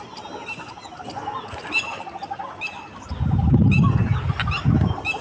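Small birds chirping with short, high calls, over a string of quick, evenly spaced faint notes. A loud low rumble comes about three and a half seconds in, lasts about a second, and returns briefly near the end.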